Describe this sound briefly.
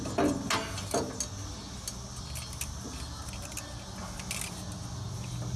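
Scattered metallic clinks and knocks as an exhaust manifold is worked by hand onto the cylinder-head studs and lined up with the exhaust flange.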